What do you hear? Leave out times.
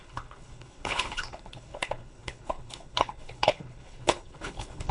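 A plastic yogurt tub and its seal and lid being handled and pressed closed: a run of irregular light clicks and crinkles, over a steady low hum.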